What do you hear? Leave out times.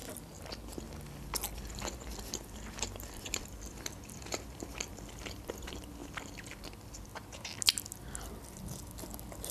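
Close-miked biting and chewing of chicken wings: wet mouth clicks and smacks scattered throughout, with one louder click late on.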